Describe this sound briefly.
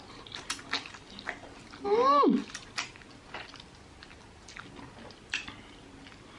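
Close-up eating sounds of a woman slurping and chewing spicy instant noodles, with wet mouth clicks and smacks scattered throughout.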